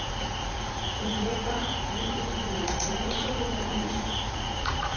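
A faint, steady chirping in the background, pulsing about two or three times a second over a thin high whine. A sharp computer-mouse click comes about three seconds in and a softer click near the end.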